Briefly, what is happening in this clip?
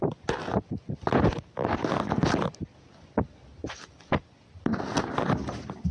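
A red fox's muzzle right against the phone: irregular rustling and scuffing bursts.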